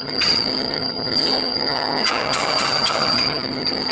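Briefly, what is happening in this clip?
Wooden handlooms at work.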